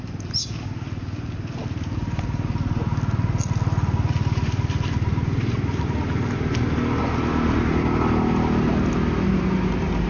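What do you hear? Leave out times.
Dry leaf litter crackling as macaques move and handle leaves.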